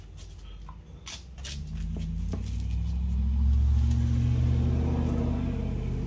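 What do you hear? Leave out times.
A motor vehicle's engine rumbling past.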